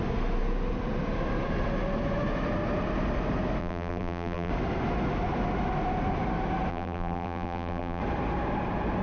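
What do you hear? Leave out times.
Madrid Metro electric train pulling out.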